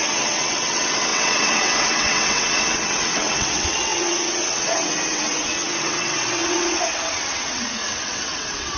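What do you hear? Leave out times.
Electric diamond core drill motor running with a steady whine.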